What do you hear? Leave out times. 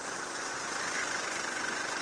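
Go-kart engine running hard at lap speed, its pitch climbing and dropping over and over as the throttle is opened and lifted through the corners, under a dense hiss of noise.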